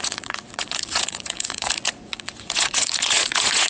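Foil wrapper of a hockey-card pack crinkling and tearing as gloved hands open it: a steady run of crackles that grows denser over the last second or so.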